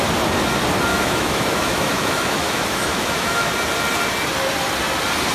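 Black Sea surf breaking on a beach: a steady rushing wash of waves.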